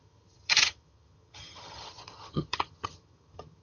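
Handling noise from a fountain pen and a paper notebook. One sharp rustle or knock comes a little under a second in, then about a second of rustling, then a few small clicks.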